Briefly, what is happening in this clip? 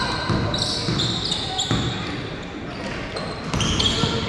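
Live basketball in a gym hall: sneakers squeaking on the hardwood floor in short high chirps, the ball bouncing in a few sharp knocks, and voices in the background.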